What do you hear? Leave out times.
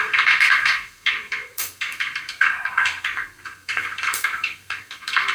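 Mustard seeds popping and crackling in hot oil in a clay pot.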